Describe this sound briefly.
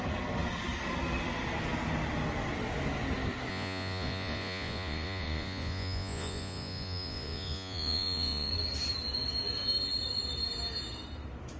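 London Underground S7 Stock train pulling into a platform and braking to a stop. Its motor whine falls in pitch as it slows over a steady rumble of wheels on rail.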